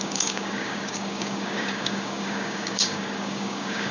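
Paper-craft materials handled on a desk: cardstock and a sheet of Stampin' Dimensionals foam adhesive squares, giving two short sharp clicks about two and a half seconds apart and a few fainter ticks, over a faint steady hum.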